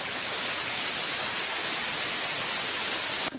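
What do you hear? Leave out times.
Compressed air hissing loudly out of a Swan air compressor's tank through an opened valve, the tank pressure falling.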